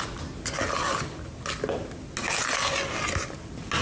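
A spoon stirring thick, creamy fruit quark in a plastic mixing bowl: soft squelching and scraping, with a few sharp clicks of the spoon against the bowl.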